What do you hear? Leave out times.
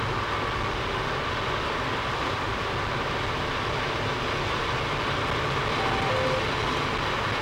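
Inside a Saab 9-5 Aero driven hard on a motorway.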